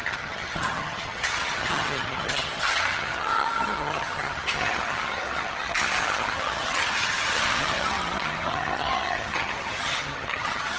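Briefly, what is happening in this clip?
Ice hockey play.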